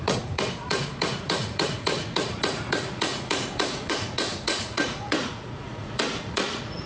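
Rubber mallet tapping a hook wrench on a motorcycle's steering-stem nut to loosen it, as the nut is stuck tight. About twenty quick, even strikes at roughly three a second, a short pause, then two more.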